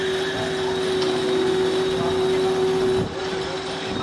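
A steady mechanical hum holding one tone over outdoor street noise. The hum drops in level a little past three seconds.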